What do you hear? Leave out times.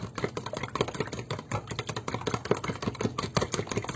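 Metal fork beating egg and milk in a plastic cup: rapid clicking of the fork against the cup.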